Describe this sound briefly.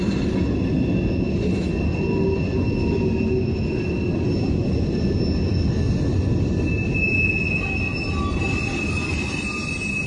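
Freight cars of a Norfolk Southern manifest train rolling past: a loud, steady rumble of wheels on rail, with high-pitched wheel squeals coming and going as the cars take the diverging route off the B Line through the junction.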